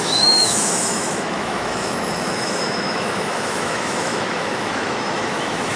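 NJ Transit multilevel commuter train running past at speed: steady rumble and rush of steel wheels on rail, with a brief high wheel squeal about half a second in.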